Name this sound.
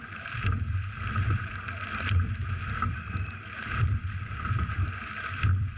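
rowing boat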